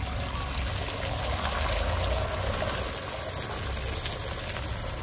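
Beaten eggs poured onto a hot griddle, sizzling steadily with a fine crackle as they spread and set.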